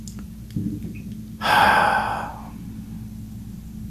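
A person sighing: one audible exhale about one and a half seconds in, lasting about a second and fading out, over a faint steady electrical hum and a few small clicks near the start.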